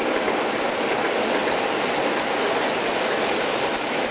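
O-gauge model passenger train rolling past on three-rail tinplate track, a steady rolling rumble of metal wheels on the rails.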